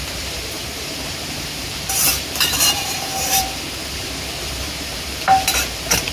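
Cutlery clinking against bowls during a meal: a few short clinks with a brief ring, in small clusters about two, three and a half and five and a half seconds in, over a steady faint hiss.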